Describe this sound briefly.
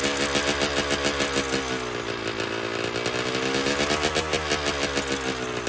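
1974 Can-Am 125's two-stroke single-cylinder engine, breathing through a forest-friendly spark-arrestor muffler, revved up and down several times.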